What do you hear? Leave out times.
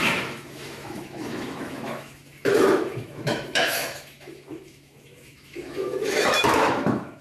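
Dishes being washed by hand at a sink: pots, plates and cutlery clanking against each other in irregular knocks and clatters.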